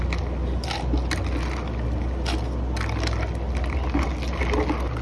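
Ladle scooping a drink full of ice cubes out of a clay pot, with scattered, irregular clinks and knocks of ice and ladle against the pot.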